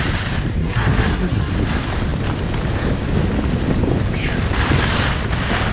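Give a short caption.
Wind buffeting the camera microphone during fast downhill skiing, a loud steady rumble.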